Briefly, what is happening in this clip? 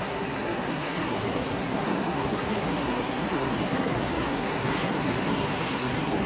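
Ocean surf on a sandy beach: waves breaking and washing up the shore one after another.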